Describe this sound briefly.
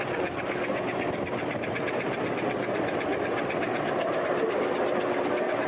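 American Flyer S gauge model steam locomotive and circus train running on the layout: a steady rattling hum of the locomotive's motor and the cars' wheels on the track.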